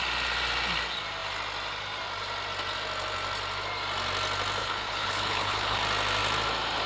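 Massey Ferguson 385 tractor's four-cylinder diesel engine running steadily under load as it pulls a 13-tine cultivator through the soil in first gear; the engine note shifts about half a second in.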